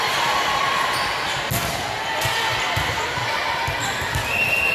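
Volleyballs bouncing on a hardwood gym floor, irregular thuds over a background of voices, with one sharper smack about one and a half seconds in.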